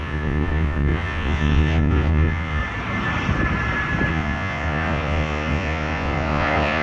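Jet airliner on final approach, its engines giving a steady high whine over a low rumble.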